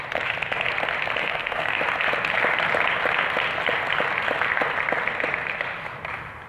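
Audience applause that breaks out suddenly, builds for a few seconds and then fades away near the end.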